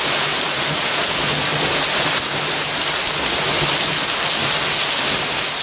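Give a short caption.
Heavy rain pouring steadily onto trees and leaves during a thunderstorm, a dense, even hiss, with thunder rumbling low beneath it.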